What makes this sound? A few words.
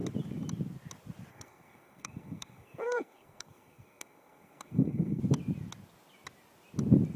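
golf ball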